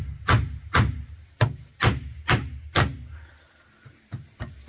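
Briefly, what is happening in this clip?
Hammer driving nails into wood: a quick group of four blows, a short pause.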